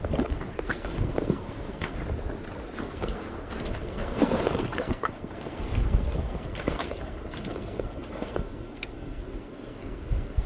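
Footsteps wading through shallow river water over stones: wading boots splashing and crunching on the cobbled bed in a series of irregular steps, with a louder stretch about four seconds in.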